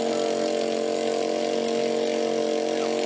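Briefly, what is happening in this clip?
Garden tractor engine running at high, steady revs under load while pulling a weight-transfer sled.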